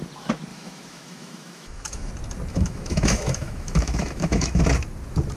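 Clattering and knocking of plastic tackle boxes and the hinged storage-locker lid of a fibreglass bass boat as gear is handled, with a few sharper knocks. A low rumble comes in about one and a half seconds in.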